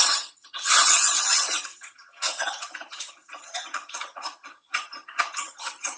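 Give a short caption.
Close-miked mukbang eating sounds.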